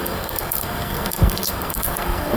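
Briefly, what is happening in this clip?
Close-up chewing and wet mouth sounds, with many short sharp smacks and clicks scattered irregularly.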